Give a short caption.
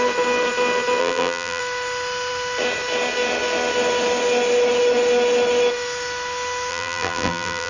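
Black & Decker RT18 rotary tool running steadily through its flexible shaft, a high whine, while its bit engraves a letter B into a box.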